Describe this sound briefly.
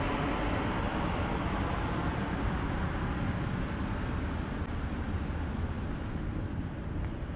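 A passing vehicle.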